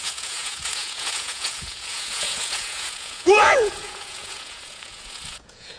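Whole garlic bulb sizzling and crackling on a hot plate as chili sauce is brushed over it. The sizzle stops shortly before the end, and a brief voiced sound cuts in about three and a half seconds in.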